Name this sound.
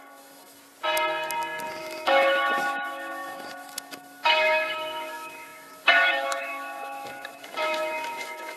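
bell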